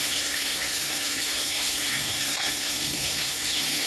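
A steady background hiss with a faint low hum under it. A single light click of cutlery against a plate comes about two and a half seconds in.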